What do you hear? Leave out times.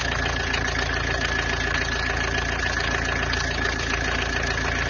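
Peugeot 505 GLD's diesel engine idling steadily, with a steady high-pitched whine running through it.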